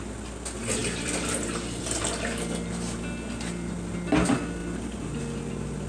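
Water being poured from a measuring cup into a blender jar, a faint splashing trickle. A single sharp knock comes about four seconds in.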